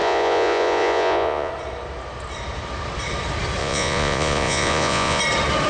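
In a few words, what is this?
freight train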